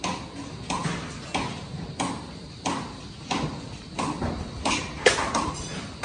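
A steady series of sharp knocks, about three every two seconds, with the loudest about five seconds in.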